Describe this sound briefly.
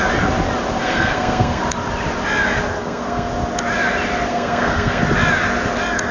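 PESA Elf EN76 electric multiple unit rolling slowly into a station, its electric drive giving a steady hum over a low rumble, with three sharp clicks.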